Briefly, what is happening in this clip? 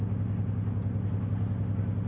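Napier Deltic two-stroke opposed-piston diesel engines of a British Rail Class 55 Deltic locomotive running.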